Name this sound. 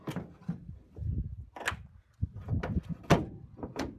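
aircraft wing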